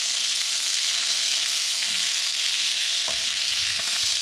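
Fish fillets frying in hot melted butter in a pan: a steady sizzling hiss, with a single light click about three seconds in.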